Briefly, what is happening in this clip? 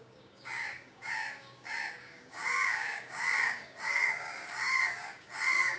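House crows cawing harshly and repeatedly: mobbing calls at a barn owl.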